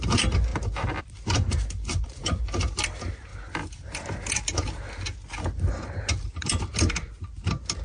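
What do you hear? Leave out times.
T30 Torx screws being driven into the metal mounting bracket of a passenger airbag module: irregular small clicks, knocks and scraping of the tool and screws, with a few sharper knocks scattered through.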